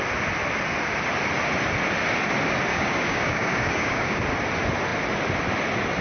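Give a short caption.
Surf breaking and washing up a sandy beach: a steady wash of waves.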